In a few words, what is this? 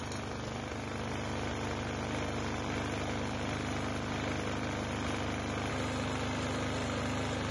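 lawn mower engine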